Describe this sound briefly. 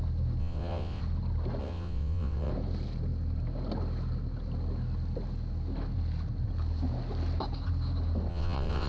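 Outboard motor of a rigid inflatable boat running steadily at slow trolling speed, with water splashing and slapping against the hull.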